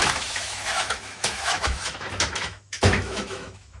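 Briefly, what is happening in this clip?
Metallized anti-static shielding bag crinkling and crackling as it is handled and pulled off a motherboard.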